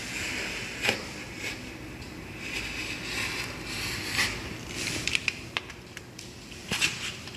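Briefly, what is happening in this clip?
Utility knife blade scoring the caulk along the seam between painted door trim and the wall: repeated scraping strokes with scattered sharp clicks and crackles.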